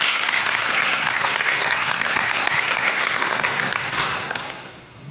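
Audience applauding in a concert hall. The clapping is loud at first and dies away about three and a half to four and a half seconds in, and a single knock follows near the end.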